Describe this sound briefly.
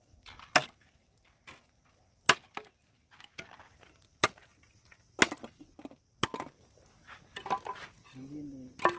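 A spoon clinking and scraping against a metal skillet as an egg mixture is beaten in it, beside a crackling campfire.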